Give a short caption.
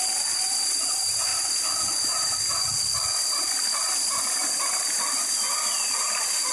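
Steady, shrill insect chorus with one unbroken high-pitched drone.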